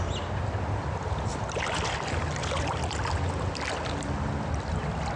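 Magnet-fishing rope being hauled in hand over hand from ditch water, with a couple of seconds of splashing and scraping about one and a half seconds in. A low wind rumble runs underneath.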